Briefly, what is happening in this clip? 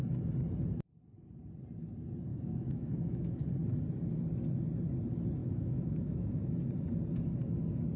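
Steady low rumble of a jet airliner's cabin while it taxis, its engines running at low thrust.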